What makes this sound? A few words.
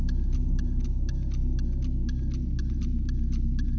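truck exhaust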